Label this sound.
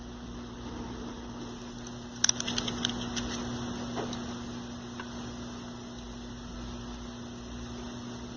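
hum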